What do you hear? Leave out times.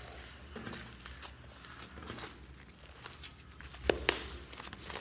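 Hands squishing, kneading and stretching green slime mixed with shaving foam, giving a run of crackling clicks.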